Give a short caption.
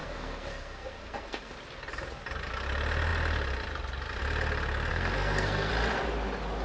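Diesel engine of a JCB backhoe loader running steadily.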